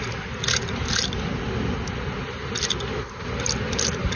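Steady rush of fast river water below a dam, with half a dozen short, sharp clicks and scrapes close to the microphone from handling the rod and reel.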